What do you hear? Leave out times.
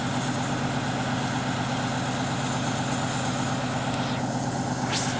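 Heavy diesel truck engine running steadily at a constant low speed.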